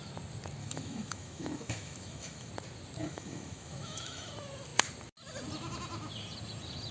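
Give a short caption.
Goats bleating faintly a few times.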